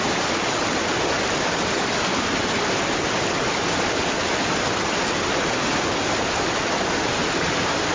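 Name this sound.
stream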